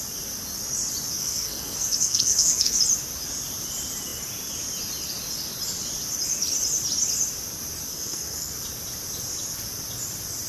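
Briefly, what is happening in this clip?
Hill-forest ambience: a steady high insect chorus.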